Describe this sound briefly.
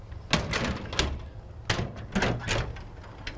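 Steel engine-hood access doors and their latches on an EMD SW9 switcher locomotive being unlatched and opened: a string of sharp metal clicks and knocks, over a steady low rumble.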